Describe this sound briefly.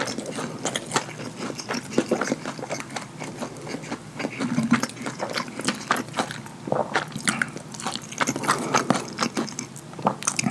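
Close-miked eating of fried chicken nuggets: constant wet chewing, biting and lip smacking in quick, irregular clicks.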